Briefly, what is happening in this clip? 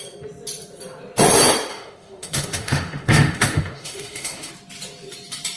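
Metal cutlery and dishes clinking and clattering as they are taken from a dish rack and dried by hand: irregular knocks.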